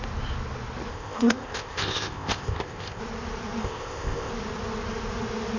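A honey bee swarm buzzing around an opened hive: a steady, even hum from thousands of wingbeats. A few light knocks come about two seconds in.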